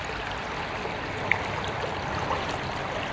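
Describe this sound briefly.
River water flowing and lapping along a stony bank, a steady rush.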